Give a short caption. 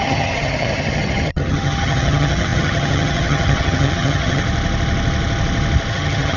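John Deere compact tractor's diesel engine running steadily.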